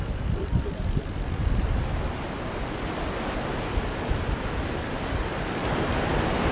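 Wind buffeting the microphone: a gusty low rumble over the wash of the sea.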